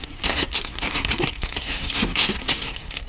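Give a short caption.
Wrapping paper being torn off a parcel by hand and crumpled.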